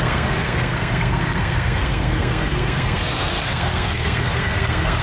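Steady low outdoor rumble with a faint hum underneath, and a short louder hiss about three seconds in.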